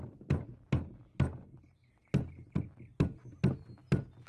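Rubber mallet striking the aluminum pinion bearing carrier housing of a Volvo Penta SX sterndrive, knocking the carrier loose from the upper gear housing. About nine whacks in two runs, four then five, at roughly two a second with a short pause between.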